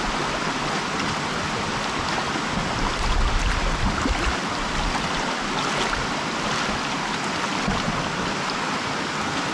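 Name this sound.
lakeshore ambience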